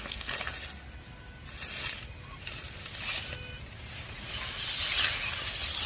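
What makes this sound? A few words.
grass rustling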